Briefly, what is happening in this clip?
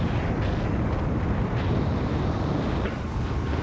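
Sodi rental kart's engine running hard on a fast lap, its note rising and falling with the throttle through the corners, under heavy rushing wind noise.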